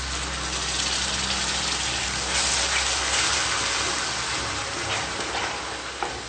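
Wet ground masala paste sizzling in hot oil in a steel kadai as it is poured in and stirred with a spatula: a steady hiss that is strongest about two and a half seconds in and slowly eases.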